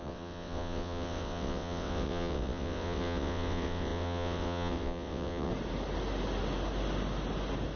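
Water jetting from a dam's outlet valve and crashing onto the riverbed below: a loud, steady rush.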